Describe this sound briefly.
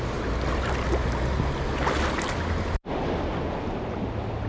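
Shallow creek water rushing over a stony bed, with wind rumbling on the microphone.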